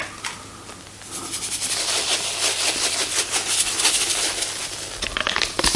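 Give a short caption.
Dry yeast sachet crinkling as it is handled and tipped out over the fermenter. A softer rustle comes first.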